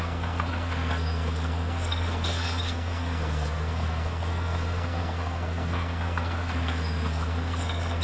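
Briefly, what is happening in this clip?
Komatsu D51PX bulldozer's diesel engine running steadily under working load, its pitch dipping and recovering several times as the load changes. A few short knocks sound over it.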